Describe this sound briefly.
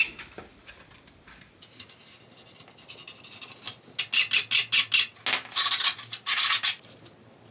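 Hands working 3D-printed PLA plastic parts.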